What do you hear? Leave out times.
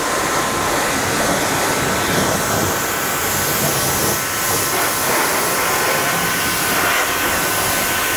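Pressure washer spraying a high-pressure jet of water onto a tractor's tyre and metal frame, a steady hiss of spray with a faint steady whine under it. The spray sound changes as the jet moves between surfaces.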